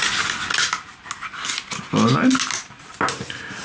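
Stiff glossy photo cards handled by hand, rustling and sliding against each other, with a few sharp flicks: one near the first second and one a little after the third. A short murmur of a voice comes about halfway through.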